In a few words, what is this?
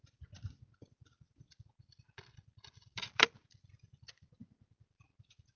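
clicks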